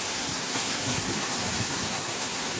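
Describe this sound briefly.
Cruise boat's engine running steadily under a constant rushing hiss of wind and water.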